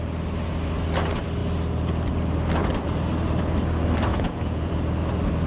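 Light aircraft piston engine and propeller drone heard in the cabin, mixed with air rushing in through a door that has come ajar in flight. The rush gets louder a moment in, and brief sharper rattles come about every second and a half.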